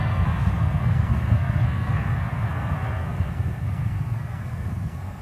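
Jet aircraft engine noise on the runway, a broad rush that fades steadily as the aircraft moves away, with low wind rumble on the microphone.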